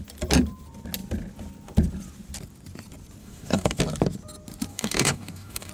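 Bamboo floor slats knocking and scraping as hands twist thin ties around them to bind them down: a string of irregular sharp clicks, rattles and scrapes. The loudest clusters come about three and a half and four and a half seconds in.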